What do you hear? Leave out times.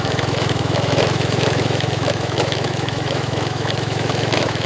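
Motorcycle engine running steadily at low speed on a rough stony dirt track, with scattered knocks and rattles as the bike jolts over the stones.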